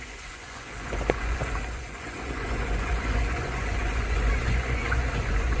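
Steady rushing and splashing of pond water fountains, with a low rumble that grows louder after the middle and a single faint click a little over a second in.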